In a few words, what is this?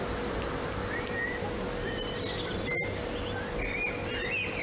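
bird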